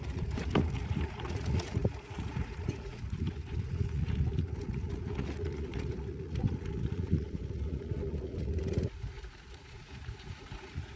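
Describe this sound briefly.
Bicycle rolling fast down a dirt trail: tyres rumbling over the dirt with many clicks and rattles from the bike, plus a steady hum.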